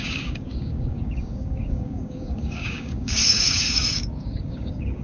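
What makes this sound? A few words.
fishing reel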